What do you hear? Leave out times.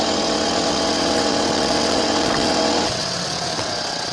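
Triumph Trials Cub's single-cylinder four-stroke engine running at a steady pace on the road.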